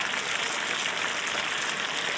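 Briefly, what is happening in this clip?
Gyoza frying in a pan.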